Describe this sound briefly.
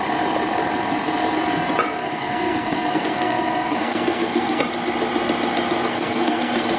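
KitchenAid 5-quart stand mixer running steadily, its motor humming as it beats cake batter.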